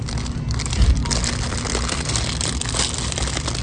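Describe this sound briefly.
Irregular crinkling and crackling of something being handled, over a low steady rumble.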